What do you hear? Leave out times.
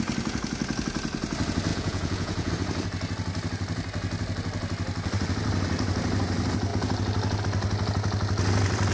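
2006 KTM 450 EXC-R single-cylinder four-stroke dirt bike with an Akrapovic exhaust, running at a steady idle whose speed shifts a few times.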